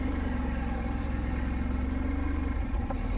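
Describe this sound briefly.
Can-Am Outlander 570 ATV's V-twin engine running as the quad is ridden along a trail.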